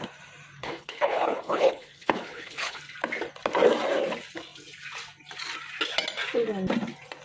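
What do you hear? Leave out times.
Metal spoon stirring a thick, wet shredded-chicken stuffing in a large metal pot, scraping and clinking against the pot's sides and bottom in irregular strokes.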